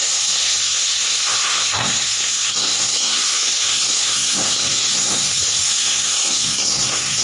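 Food sizzling steadily as it fries in a pan, with a couple of light knocks from stirring.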